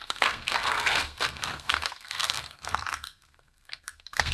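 Paper sleeve and plastic top film being pulled off a microwaved ready-meal tray, crinkling and crackling for about three seconds, then a short burst of rustling near the end.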